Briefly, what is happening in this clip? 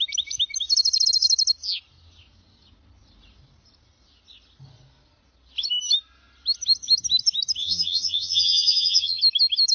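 European goldfinch × canary hybrid (mule) singing.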